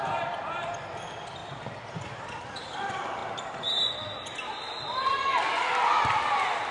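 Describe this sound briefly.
Basketball bouncing on a hardwood gym floor, with echoing voices and shouts from players and onlookers breaking in a few times.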